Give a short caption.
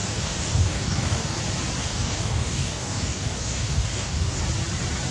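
Steady outdoor noise of wind buffeting the microphone.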